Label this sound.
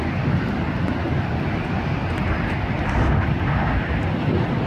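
diesel locomotive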